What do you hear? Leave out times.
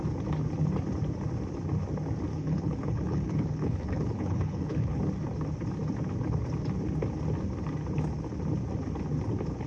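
Heavy rain falling steadily, a dense hiss of drops with fine pattering ticks throughout.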